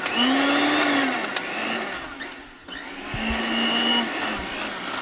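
Hamilton Beach countertop blender motor running on a jar of chopped peppers, onion, garlic and herbs for Haitian epis seasoning. The whirring eases off about two and a half seconds in, picks up again, and cuts off just before the end.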